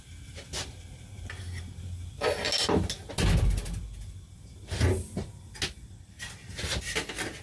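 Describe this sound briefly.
White plastic interior trim around an RV roof vent fan being handled and pushed into the ceiling opening: irregular knocks, taps and plastic rubbing.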